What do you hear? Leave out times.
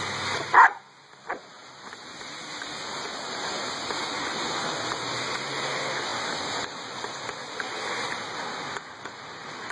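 Steady rain falling.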